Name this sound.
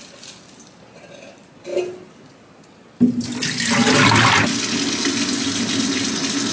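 water tap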